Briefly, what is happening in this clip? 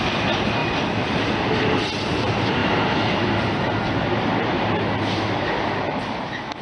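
ES2G Lastochka electric train accelerating past close by, its traction motors giving a whine of several tones that climb steadily in pitch over wheel noise on the rails.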